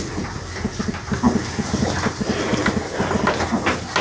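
Pot-bellied pigs grunting softly in a quick, even run of short low grunts, with faint rustles of straw.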